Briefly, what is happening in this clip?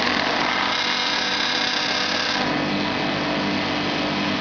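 A coir brush trimming machine running with a loud, steady whir.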